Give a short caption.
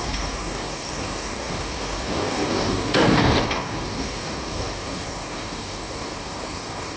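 Semi-truck tractor idling steadily while it is unhooked from its trailer.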